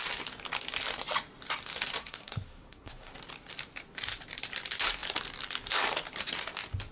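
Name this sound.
card pack wrapper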